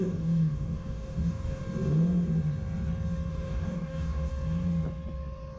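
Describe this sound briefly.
Inside the cabin of a 1999 BMW 535i, its V8 revs climb and drop again and again as the car is driven sideways. A steady high whine runs under the engine throughout, from the electric pump that cools the limited-slip differential.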